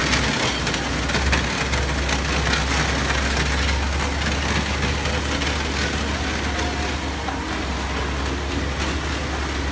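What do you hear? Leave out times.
Kaolin sand-separating machine running: a steady low motor hum under a constant rushing, grinding noise of wet sand and slurry being worked.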